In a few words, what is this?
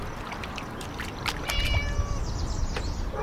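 pouring water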